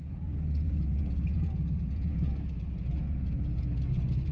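The ZAZ-965 Zaporozhets's rear-mounted, air-cooled V4 engine running steadily as the small car drives along, heard loud from inside the cabin.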